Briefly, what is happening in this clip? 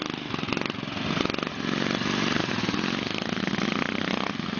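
Trials motorcycle engines revving up and down as the bikes climb over rocks.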